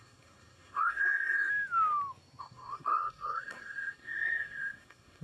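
A person whistling: one clear note that rises and holds, slides down, then climbs back up in steps and holds high, lasting about four seconds.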